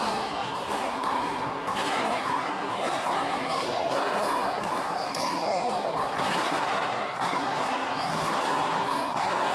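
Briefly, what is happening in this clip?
Handball rally.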